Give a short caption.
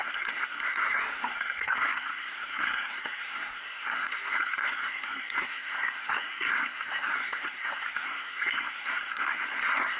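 Water gurgling and splashing at the nose of an inflatable stand-up paddleboard as it is paddled along a river, with paddle strokes dipping in. The audio plays sped up, so the sound is a dense, continuous chatter of small splashes.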